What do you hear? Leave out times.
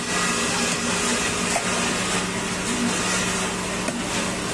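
Butcher's cleaver chopping a cow's leg on a wooden chopping block.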